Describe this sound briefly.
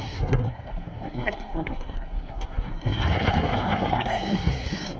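Scuba diver breathing through a regulator underwater.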